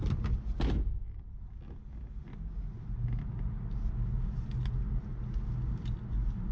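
The driver's door of a 2007 Honda S2000 shutting with a single loud thud about a second in, followed by small clicks and rustles as the driver settles in, over a steady low rumble.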